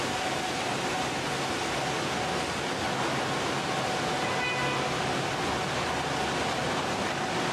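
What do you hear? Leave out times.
Plastic recycling plant machinery running: a steady, dense hiss with a faint constant tone through it.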